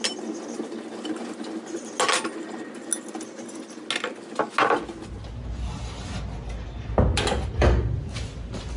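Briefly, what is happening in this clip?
Small stamped-steel toy parts clinking and knocking against each other and the workbench as they are handled and wiped down with an acetone rag: a string of sharp metallic clicks.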